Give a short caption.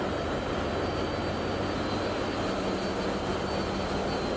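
Tugboat's diesel engines running steadily in the enclosed engine room, a loud continuous drone.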